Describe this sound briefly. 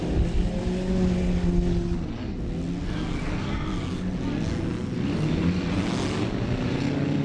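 Several stripped street-sedan race cars running hard at once, their engines overlapping, with the pitch rising and falling as they accelerate and lift through the corners.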